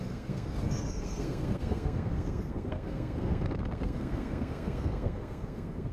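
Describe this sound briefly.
Motorcycle engine running steadily while riding through town traffic, with wind and road noise.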